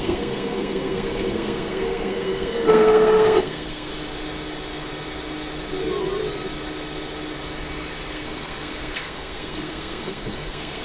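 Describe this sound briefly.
Panospace FDM 3D printer running as it lays down its first layer, a raft: the stepper motors whine in several steady tones that shift as the print head changes moves.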